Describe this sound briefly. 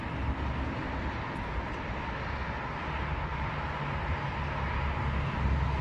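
Road traffic: cars driving past, a steady mix of engine and tyre noise with a deep rumble underneath.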